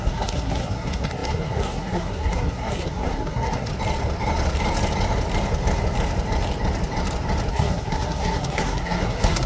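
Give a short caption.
12-cylinder Alco 251B diesel engine of an Alco RS-18u locomotive running steadily with a fine rhythmic pulse, just after firing up on a cold start and still running rough before it settles into its smoother Alco burble.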